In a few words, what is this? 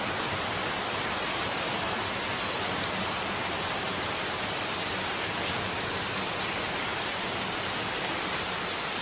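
rain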